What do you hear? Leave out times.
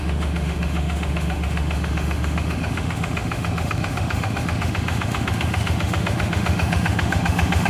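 Single-cylinder Kubota diesel engine of a Quick G3000 Zeva two-wheel hand tractor running steadily under load while plowing a flooded rice paddy, a fast even diesel chug.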